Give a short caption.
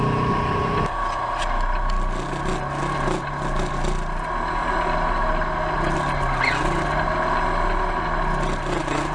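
Polaris RZR side-by-side's twin-cylinder engine running under way on a dirt trail, its pitch rising and falling with the throttle.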